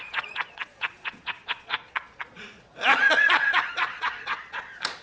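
A man laughing hard. A high squealing laugh breaks into a rapid run of short ha-ha pulses, about five a second. It happens twice, with a second squeal about two and a half seconds in.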